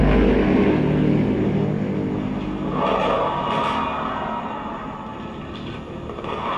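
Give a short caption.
Stadium fireworks display heard through a television's speaker.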